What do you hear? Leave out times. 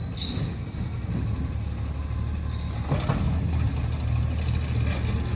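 Autocar ACX garbage truck with a McNeilus ZR automated side-loader body running on its natural-gas engine as it rolls up and stops, with air brakes hissing, a couple of short high brake squeals and a string of metallic clanks from the body.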